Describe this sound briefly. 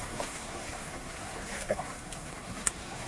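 Sea water washing and splashing over rocks at the shoreline.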